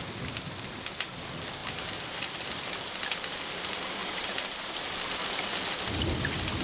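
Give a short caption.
Heavy rain falling steadily in a thunderstorm, with three long, low rolls of thunder.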